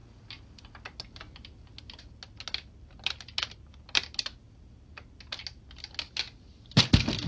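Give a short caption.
Hard plastic parts of a DX Zyuohger combining robot toy being handled, pulled off and fitted back on: a busy run of clicks and rattles.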